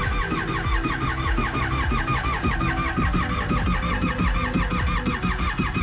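Yamaha VXC WaveRunner's replaced engine cranking on its electric starter without catching: a fast, even churning rhythm with a high, repeating whine, starting a moment in. The engine cranks but does not start.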